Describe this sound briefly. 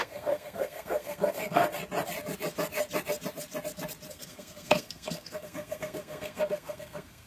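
Watercolour pencil scratching across paper in rapid back-and-forth shading strokes.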